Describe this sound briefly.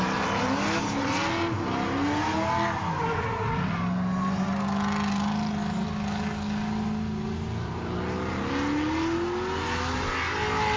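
Drift cars' engines revving up and down as they slide, with tyres squealing and a constant hiss of tyre noise, the pitch of the engines rising and falling again and again.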